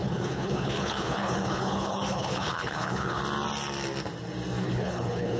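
Turbocharged race UTV engines running around a dirt off-road track: a steady engine drone that dips briefly about four and a half seconds in.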